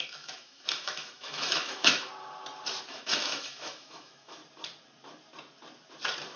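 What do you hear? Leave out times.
A printer running and printing.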